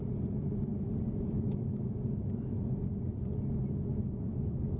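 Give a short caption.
Steady low drone inside the cabin of an Airbus A330-200 in flight on its descent: engine and airflow noise heard from a window seat, even throughout with no change in pitch.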